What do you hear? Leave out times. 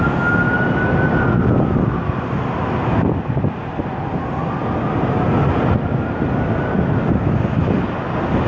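Emergency-vehicle sirens wailing in slow rising and falling sweeps.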